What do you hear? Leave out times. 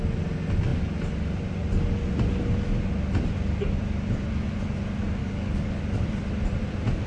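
ADL Enviro400MMC double-decker bus's diesel engine and drivetrain running, heard from inside the passenger saloon: a steady low rumble with a faint, even whine over it for much of the time.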